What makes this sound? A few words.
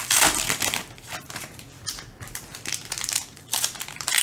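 card pack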